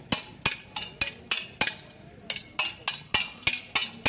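Swords and small round shields clashing in gatka sparring: a quick run of sharp metallic clinks, about three a second, with a brief pause about two seconds in.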